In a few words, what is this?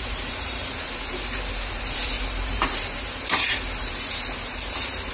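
spatula stirring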